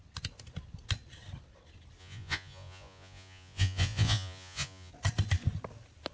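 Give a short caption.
Metal clicks and clinks of a screwdriver and small parts being worked on a chainsaw's housing during hand reassembly.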